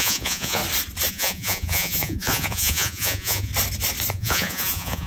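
A tarot deck of thick, stiff cards being hand-shuffled: a quick, irregular run of soft card slaps and slides, with a louder slap about two and a half seconds in, thinning out near the end.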